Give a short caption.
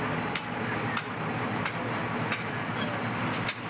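Fire apparatus engine and pump running steadily at the fire scene.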